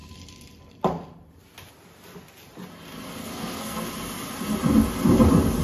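Thunderstorm: a steady tone cuts off and a sudden crack comes about half a second in, then rain and rolling thunder build up, with deep rumbling loudest near the end.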